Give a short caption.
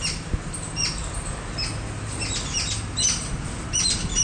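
Small birds chirping busily in many short, high chirps.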